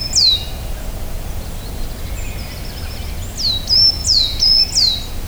Quézac, France - Peaceful morning
After an horrible night, attacked by a dog, here is a peaceful morning in the forest, sun is awakening.